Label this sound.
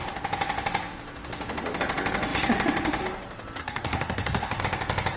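massager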